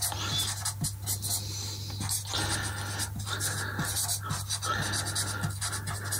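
Red whiteboard marker writing on a whiteboard: faint, irregular scratches and squeaks of short pen strokes, over a steady low hum.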